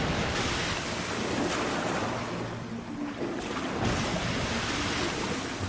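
Rushing, splashing sea water as a Bryde's whale breaks the surface and feeds, with a louder rush about three and a half seconds in as it blows.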